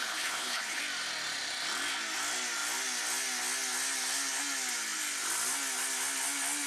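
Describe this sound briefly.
Bajaj Pulsar 180F's single-cylinder four-stroke engine running in stock form, with the air-intake cap under the seat still fitted.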